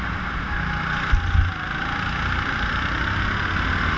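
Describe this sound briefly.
A go-kart lapping an indoor track, heard from on board. Its drive note rises and falls in pitch through the straights and corners, over a heavy, uneven low rumble.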